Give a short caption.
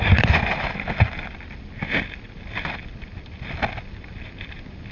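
Handling noise on a small fishing boat: irregular knocks, clatter and rustling from gear and hands on the deck.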